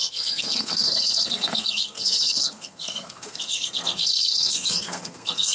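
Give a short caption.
Norwich canaries singing.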